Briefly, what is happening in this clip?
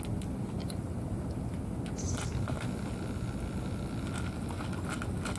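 Cats chewing and crunching cat food from plastic trays: scattered small clicks and crackles over a low steady background rumble.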